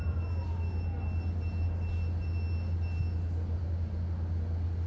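BYD K9 battery-electric bus running, a steady low rumble with a thin electric-motor whine that falls in pitch over the first second and a half as the bus slows.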